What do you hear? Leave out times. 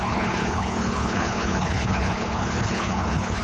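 Cat 160M motor grader's diesel engine running steadily under load.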